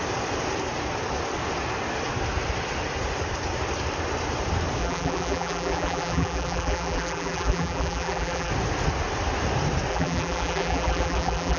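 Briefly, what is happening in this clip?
Heavy rain pouring down, a steady loud hiss.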